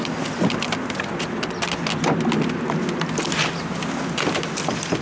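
Scattered light knocks, clicks and scrapes from feet and hands on an open canoe as a paddler climbs into the front, over a steady background noise.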